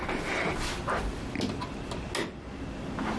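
Shuffling and handling noises of someone moving about a small room, with a few light knocks and a sharp click about two seconds in as a light switch is flipped on.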